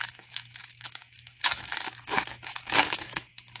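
Plastic wrapper of a Pokémon trading card booster pack crinkling and tearing as it is ripped open by hand, a dense run of crackles, loudest around the middle.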